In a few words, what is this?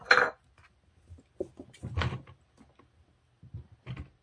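cat paws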